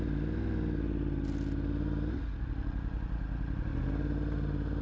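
2015 Yamaha R1's inline-four engine running at low riding speed through a Yoshimura exhaust, its revs easing off about two seconds in and picking up again near the end. A brief hiss about one and a half seconds in.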